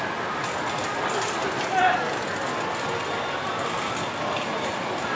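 Indistinct voices of people talking over steady outdoor background noise, with one short louder call about one and a half seconds in.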